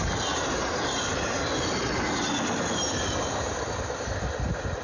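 Intermodal freight train cars rolling past close by, steel wheels rumbling on the rails with a faint wheel squeal. The last car passes about three and a half seconds in, and the sound turns uneven and starts to fade as the train moves away.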